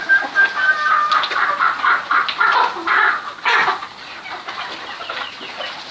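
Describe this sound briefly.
A flock of three-month-old pullets clucking and peeping.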